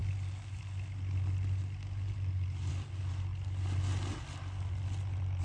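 An engine running steadily with a low, even hum. About halfway through, a faint rustle of wheat grain joins it as seed is poured from a sack into a bag.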